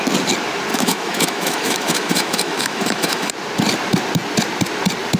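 A hand tool scraping and chopping into dry, crumbly soil, with many irregular sharp clicks and knocks as clods and grit are dug out and fall back.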